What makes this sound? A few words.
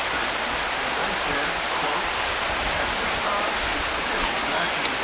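insect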